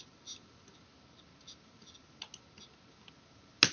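Scattered light clicks of a computer keyboard and mouse in use, with one sharp, much louder click about three and a half seconds in.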